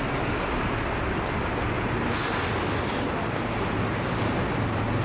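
Street traffic noise: a steady low engine rumble under a rushing haze, with a brief swell of rushing noise about two and a half seconds in.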